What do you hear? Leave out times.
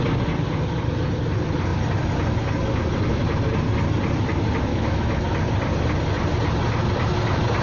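Class 04 shunter's Gardner eight-cylinder diesel engine idling steadily while it warms up after a cold start, heard close up from the engine compartment.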